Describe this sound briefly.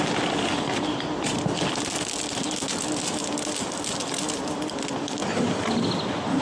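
Near-quiet garden background with faint rustling and scattered light ticks from hands working a garden bed.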